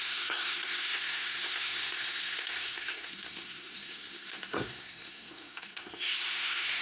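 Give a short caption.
Waffle batter sizzling on the hot plates of an electric heart-shaped waffle iron.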